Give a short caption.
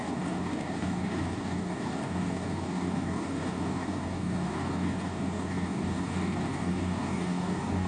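Kubota DC-70 rice combine harvester running steadily while it harvests rice, its engine and machinery giving a constant low drone.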